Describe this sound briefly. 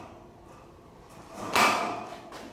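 Tin snips cutting the small corner tabs off a steel roof-truss channel: a handful of sharp metallic snips and clatters, with the steel member rattling as it is handled.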